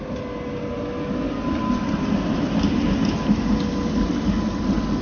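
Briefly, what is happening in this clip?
Tatra T4D tram set pulling into a stop and rolling past close by. Its wheels rumble on the rails under a steady whine, and it grows louder as the cars come alongside.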